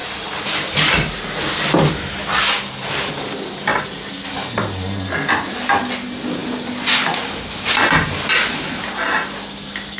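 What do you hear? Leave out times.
Irregular knocks and scrapes of a metal snake hook against a glass terrarium and its frame as a king cobra is drawn out onto the floor.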